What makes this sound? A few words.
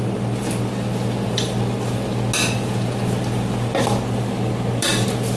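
cooking pot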